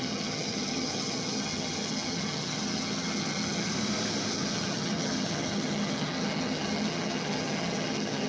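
Gas combi boiler's flue fan, a shaded-pole blower motor with its bearing freshly oiled, running steadily: an even rush of air over a low hum.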